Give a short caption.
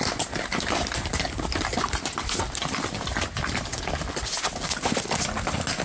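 Horses' hooves clopping on a stony dirt trail at a walk: an irregular run of knocks from the ridden horse and the horses close ahead.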